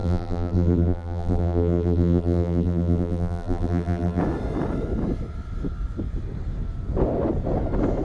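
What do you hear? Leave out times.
Eachine Falcon 210 racing quadcopter's motors and propellers whining on a 4S battery, the pitch sliding up and down with the throttle. A loud low rumble of wind on the microphone sits under it.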